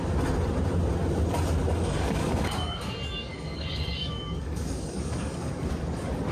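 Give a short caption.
Roller-coaster car rolling on its steel track through dark-ride tunnels, heard from on board: a steady rumble of wheels on rails.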